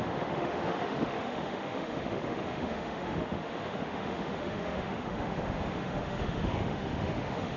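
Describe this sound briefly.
Wind buffeting the microphone.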